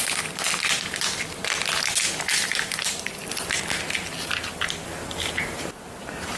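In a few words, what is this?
food packet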